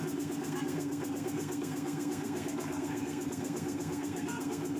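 Hino EM100 six-cylinder diesel engine running steadily at idle with an even, rapid beat, on its first run after sitting unused for four years.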